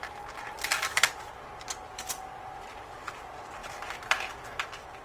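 Soft clicks and crinkles of paper stickers being peeled off their backing sheet and handled by fingers, in short clusters about a second in, around two seconds and again past four seconds, over a faint steady hum.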